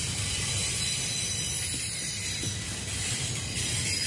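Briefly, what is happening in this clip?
Freight train of an intermodal container train rolling past at speed. Steady low rumble of steel wheels on rail with a constant high metallic hiss and squeal from the wheels, dipping slightly in loudness now and then.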